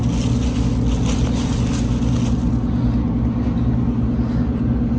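Steady low hum of household room tone, with faint brief rustling in the first couple of seconds.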